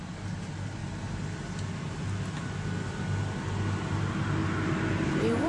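Road traffic noise: a steady rushing hum that grows gradually louder, as of a vehicle approaching.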